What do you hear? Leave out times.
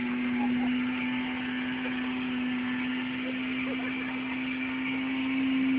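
Motorcycle engine held at high, steady revs during a burnout, the rear wheel spinning in place.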